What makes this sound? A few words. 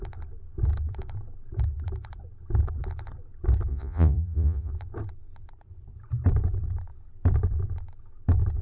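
canoe paddling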